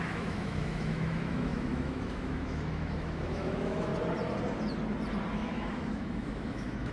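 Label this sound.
traffic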